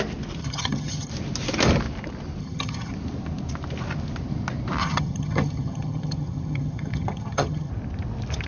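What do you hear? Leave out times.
Steady low rumble with a scatter of sharp clicks and knocks.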